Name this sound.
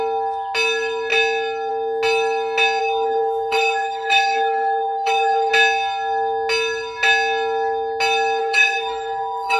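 bell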